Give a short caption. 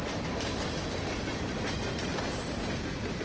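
Freight train cars, boxcars and covered hoppers, rolling past close by: a loud, steady rumble of steel wheels on rail, laced with a continuous run of wheel clicks.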